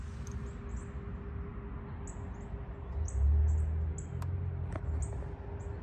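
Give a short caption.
Small birds chirping: a scattered run of short, high, downward-sliding chirps.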